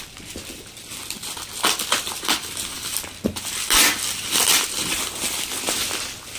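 Clear plastic wrapping crinkling and tearing as it is pulled open by hand, in a few sharp rustles, the loudest about four seconds in.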